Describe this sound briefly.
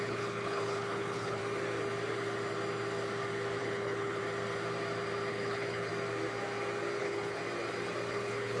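Commercial upright vacuum cleaner running steadily as it is pushed over carpet, a constant motor hum with a steady tone.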